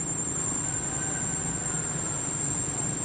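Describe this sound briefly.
Water splashing and lapping around swimming macaques.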